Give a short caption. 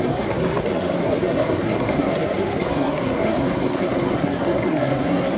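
Ilyushin Il-76 transport's four turbofan engines running on the ground, a steady jet whine and rush.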